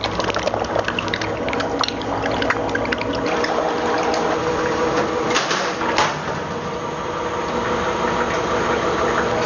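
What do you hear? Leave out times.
Rice-cake extruding machinery running with a steady hum and a wash of rushing, watery noise, with scattered clicks and knocks. The sound changes abruptly a few times.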